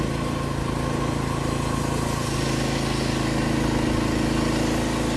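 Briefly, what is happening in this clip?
Frontier OS27 portable bandsaw mill's 13-horsepower Briggs & Stratton engine idling.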